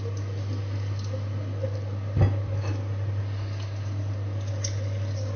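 Cooked chicken being torn off the bone by hand: faint squishy pulling and small clicks, with one light knock about two and a half seconds in, over a steady low hum.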